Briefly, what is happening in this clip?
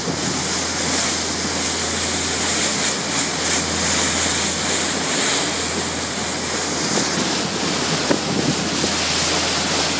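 Wind buffeting the microphone and the rush of the wake along the hull of a boat under way, over a steady low drone from its engines.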